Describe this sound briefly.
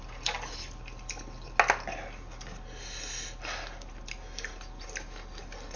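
Close-miked eating: chewing and mouth noises, with scattered light clicks of chopsticks against bowls and dishes, over a steady low hum.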